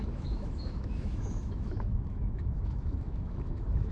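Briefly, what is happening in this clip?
Wind rumbling on the microphone, with scattered small clicks of handling.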